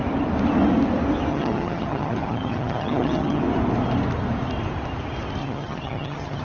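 Outdoor ambience of steady light rain, an even hiss, with a bird chirping faintly several times in the second half.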